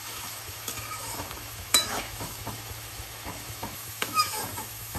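Sliced onions sizzling steadily as they deep-fry in hot oil in a metal kadai, stirred with a metal slotted spoon. The spoon clinks sharply against the pan about two seconds in and knocks again more softly past the four-second mark.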